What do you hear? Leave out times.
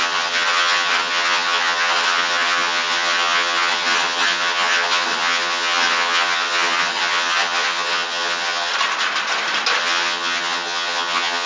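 Rain falling on a thin tin sheet-metal roof: a steady, dense patter of many small drop ticks on the metal.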